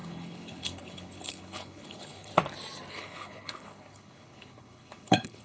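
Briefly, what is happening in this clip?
A person eating by hand close to the microphone: chewing and mouth sounds with a few sharp clicks and crunches.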